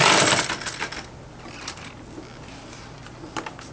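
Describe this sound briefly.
Industrial sewing machine driven by a servo motor, stitching through eight layers of awning canvas. First comes a run of rapid needle strokes.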